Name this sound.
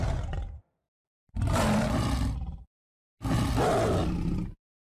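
big cat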